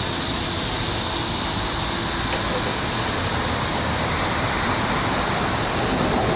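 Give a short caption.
Steady outdoor background hiss, strongest high up.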